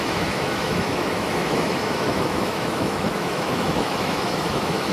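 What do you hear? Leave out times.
KC-135 Stratotanker jet engines running steadily on the ground: an even rushing noise with a faint constant whine.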